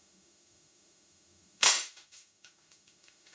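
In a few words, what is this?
air rifle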